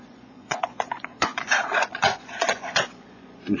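Paper rustling as an instruction sheet is pulled out of an aluminium carrying case, with several sharp taps and knocks against the case along the way.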